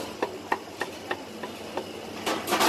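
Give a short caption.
Cleaver chopping poached chicken on a round wooden chopping block: sharp, irregular knocks over a steady background din.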